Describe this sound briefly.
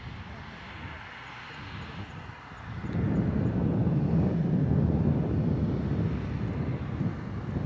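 Turbofan jet engines of a Fuji Dream Airlines Embraer E-Jet (GE CF34) running as the airliner rolls along the runway.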